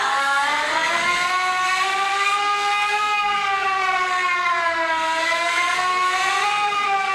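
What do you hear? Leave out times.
Hand-cranked mechanical siren, loud.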